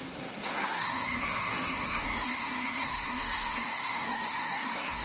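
2,100-horsepower 540 cubic inch big-block Chevrolet V8 running on methanol on an engine dyno. About half a second in it comes up loud and holds at a steady high speed, with a high, ear-splitting whine over the engine noise.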